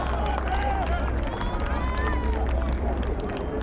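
Scattered shouts and calls from players and spectators on a rugby pitch just after a try has been scored, with several voices rising and falling in pitch, over a steady low rumble.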